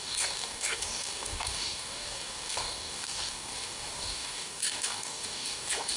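Topwater walk-the-dog lure (a Clyde, Bonnie-style stickbait) twitched across a pool's surface, giving a series of short splashes and plops at irregular intervals, about a dozen in all.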